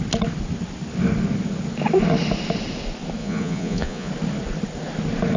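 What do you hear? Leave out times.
A steady high-pitched insect drone from the jungle, with knocks and rustles of hands handling a caught giant freshwater prawn and fishing tackle in a boat.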